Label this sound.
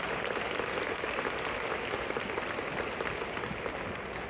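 crowd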